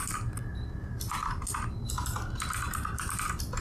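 Typing on a computer keyboard: a few key clicks, a short pause, then a quick run of clicks until near the end.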